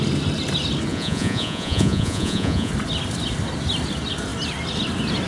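Bay paint mare walking in deep arena sand, her hoofbeats dull and muffled, with one louder thump about one and a half seconds in. Many small birds chirp rapidly and constantly in the background.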